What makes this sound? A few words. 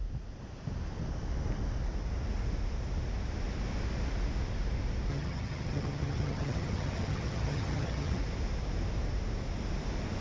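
wind and surf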